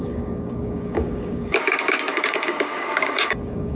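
A wooden spoon stirring punch in a plastic pitcher, knocking against the pitcher's sides in a quick run of clicks for about two seconds in the middle.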